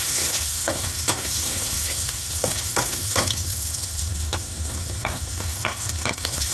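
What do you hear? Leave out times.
Minced garlic, shallots and chillies sizzling in hot oil in a metal wok, stirred with a metal spatula that scrapes and clicks against the pan many times.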